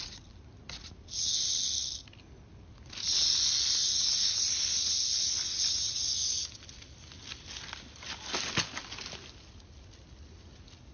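Rattlesnake rattling its tail in warning: a short high buzz about a second in, then a longer steady buzz lasting about three and a half seconds. Dry leaves and twigs crackle a few times a little later.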